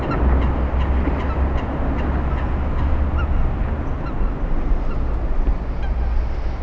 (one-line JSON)
{"title": "Binckhorst, Den Haag - Birds", "date": "2012-02-06 19:04:00", "description": "Some ducks and coots swimming and making some interesting sounds. At 2:25, a small bird came to visit them by flying very close to the water. In the background you can hear the cars driving over the carbridge at the Binckhorstlaan.\nRecorded using a Senheiser ME66, Edirol R-44 and Rycote suspension & windshield kit.", "latitude": "52.06", "longitude": "4.34", "altitude": "1", "timezone": "Europe/Amsterdam"}